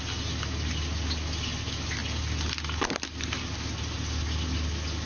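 Breaded chicken schnitzel frying in a pan of oil, a steady sizzle under a low hum, with one sharp knock about three seconds in.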